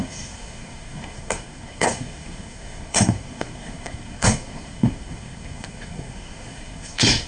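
Sharp crackles and clicks of plastic shrink wrap being cut and handled on a smartphone box, about seven at irregular intervals, the loudest near the end.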